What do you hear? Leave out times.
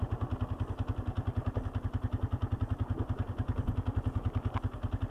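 Quad bike's engine running steadily with an even, rapid putter while it heads down a steep dirt track.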